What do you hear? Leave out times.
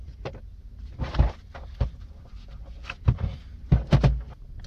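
Rusty steel bench vise parts being handled and worked loose: scattered metal clicks and knocks.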